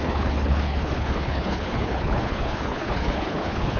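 Whitewater rapids of the Nantahala River rushing steadily, a dense even hiss. A low rumble underneath runs steady and turns uneven about halfway through.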